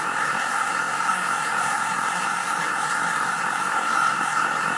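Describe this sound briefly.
Wet sanding of a car bonnet with a hand sanding block under a running hose: a low watery hiss with scattered scrapes and knocks of the block.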